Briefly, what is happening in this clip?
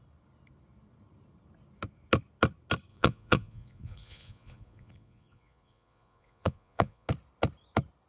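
Hand axe chopping into a yew branch.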